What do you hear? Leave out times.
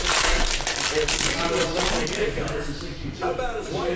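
Foil trading-card pack wrappers being torn open and crinkled by hand, in bursts of crinkling and tearing.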